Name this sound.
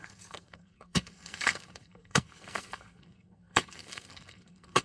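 pickaxe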